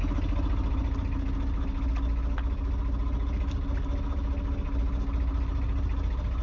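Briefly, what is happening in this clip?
Outrigger fishing boat's inboard engine running steadily close by, with a low, even throb.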